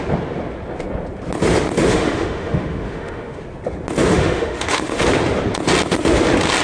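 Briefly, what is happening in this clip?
Fireworks going off.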